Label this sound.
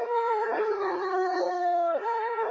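hound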